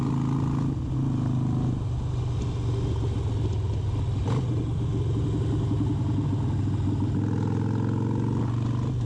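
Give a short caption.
Harley-Davidson Sportster 883's air-cooled V-twin running with the bike parked, close to its exhaust.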